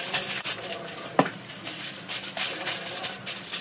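Aluminium foil crinkling and rustling as a sheet is handled and shaped, in irregular crackly bursts, with a single sharp tap about one and a half seconds in.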